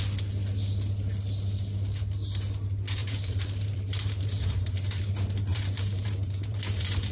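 Metal spoon scraping and packing minced pork into a split bitter melon, with irregular short scrapes and clicks against the melon and bowl. A steady low hum runs underneath.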